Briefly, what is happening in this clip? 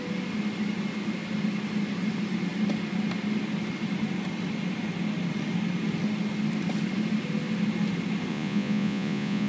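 Steady cabin noise of a Boeing 777-300ER taxiing with its GE90-115B engines at idle, an even hum with a faint constant high whine running through it.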